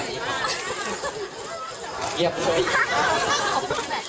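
A man speaking Thai into a handheld microphone, with background chatter.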